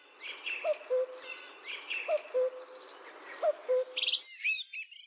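Birdsong: a low hooting call repeated three times, about a second and a half apart, with higher chirps and a short rapid trill from other birds over it. It all stops shortly before the end.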